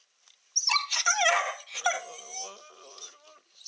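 A dog making a long, wavering whining vocalisation that starts suddenly about a second in, trails off, then starts again near the end: an insistent demand for attention.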